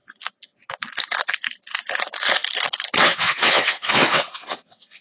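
Foil wrapper of a Topps Chrome baseball card pack being torn open and crinkled by hand: a run of crackling rustles, loudest about three seconds in, stopping shortly before the end.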